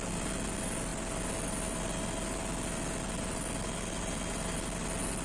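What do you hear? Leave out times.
Steady aircraft cabin noise in flight: engine and airflow noise heard from inside the cabin, with a constant hum and no change in level.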